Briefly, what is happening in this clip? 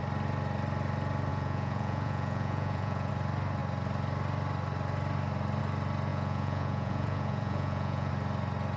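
Honda EU2200i inverter generator: a few faint clicks as its controls are set.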